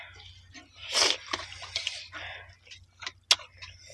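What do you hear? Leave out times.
Two people chewing and lip-smacking as they eat rice with dal and greens by hand, in irregular wet smacks with a few sharp clicks.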